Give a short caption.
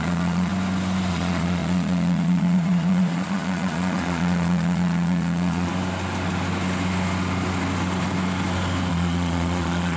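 Kubota DC-70 combine harvester's diesel engine running steadily under load as it cuts and threshes rice.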